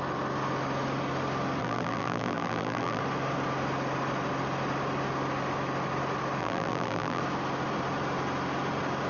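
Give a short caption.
Small propeller plane's engine and propeller droning steadily, heard inside the cabin on the approach to land. A constant low hum with a steady higher tone above it, unchanging in pitch or loudness.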